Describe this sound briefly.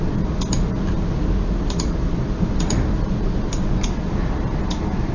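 Computer mouse clicking: several faint, sharp single clicks at irregular intervals over a faint steady low room hum.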